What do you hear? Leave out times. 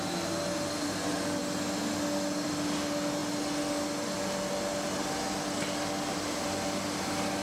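CNC nesting router's spindle running while it routes an MDF panel: a steady whine over a broad rushing noise of the cut and dust extraction.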